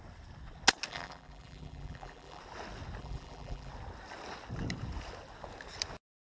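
A single shotgun shot about half a second in, sharp and loud, over steady wind buffeting the microphone and water lapping at the boat. A couple of fainter clicks come later, and the sound cuts off abruptly near the end.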